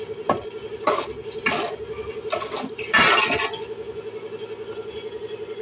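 Metal slotted spoon stirring in a metal cooking pot of curry: a few short clinks and scrapes against the pot, the loudest scrape a little after three seconds in, then only a faint steady hum.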